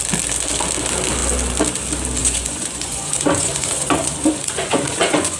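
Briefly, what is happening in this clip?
Sliced garlic and shallots sizzling in a little hot oil in a pan, stirred and pushed about with a wooden spatula.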